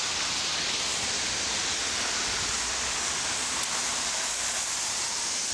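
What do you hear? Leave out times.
Steady rushing noise of rain and traffic on a wet street.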